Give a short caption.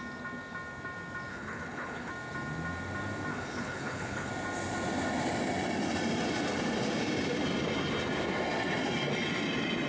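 EMD GT22 two-stroke diesel-electric locomotive passing close by.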